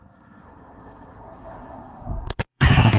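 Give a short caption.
Big V-twin cruiser motorcycles. The first approaches and passes by.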